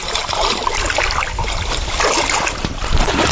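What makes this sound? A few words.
water splashing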